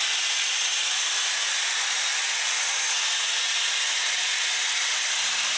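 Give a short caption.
Shark FlexStyle air styler running with its curling barrel attached: the motor's fan blowing a loud, steady rush of air.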